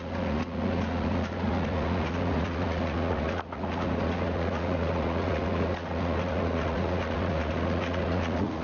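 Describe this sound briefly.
Finn-Power TP 3015 CNC turret punch running under power: a steady machine hum with a steady whine coming and going and many sharp clacks of working strokes.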